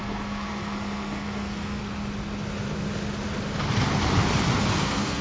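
Recorded ocean waves washing steadily, with one wave swelling and breaking about three and a half seconds in and fading near the end. Under it runs a steady low hum, a constant healing-frequency tone.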